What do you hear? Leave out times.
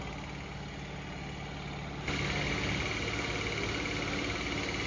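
Steady mechanical hum and noise of workshop machinery, with several constant tones and no clear events.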